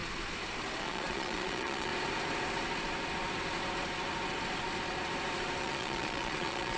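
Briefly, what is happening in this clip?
Diesel engine of a Vredo VT4556 self-propelled carrier running steadily while its raised bunker tips chicory roots into a lorry trailer, the roots rumbling as they fall.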